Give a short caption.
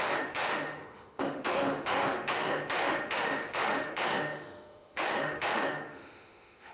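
Hammer striking a steel rod against a bench vise to straighten it.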